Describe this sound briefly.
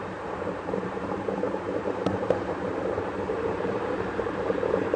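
Aerial fireworks shells exploding in quick succession: a continuous rumble of overlapping booms, with many sharper bangs standing out throughout.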